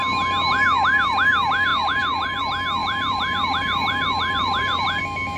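Weather alert radio sounding a severe thunderstorm warning alert: a warbling siren, about two to three rising-and-falling sweeps a second, over a steady high alarm tone, the NOAA Weather Radio warning tone. The siren stops shortly before the end, and the steady tone just after it.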